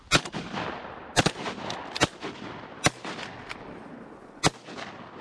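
Five shotgun shots fired at ducks in an irregular volley, each report rolling off in a long echo across the pond.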